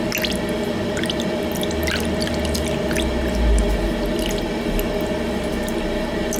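Spatula stirring a thin mixture of coconut milk and evaporated milk in a pan: soft wet sloshing with a few scattered small splashes and ticks. A steady hum runs underneath.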